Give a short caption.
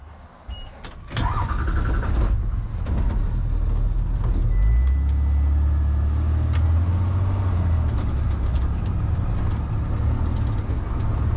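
Delivery vehicle moving off and driving.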